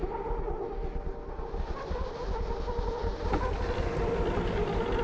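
A heavy vehicle running steadily: a low, fluttering rumble with a steady hum over it.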